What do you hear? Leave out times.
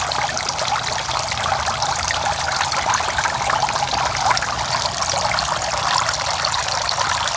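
Small clay-pot fountains spraying thin jets of water that splash steadily into a shallow fish pond: a continuous trickling and splashing.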